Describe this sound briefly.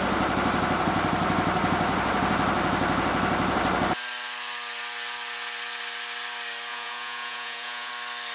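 Harbor Freight portable band sawmill running: its small gasoline engine drives the band blade through a cedar log on the first cut.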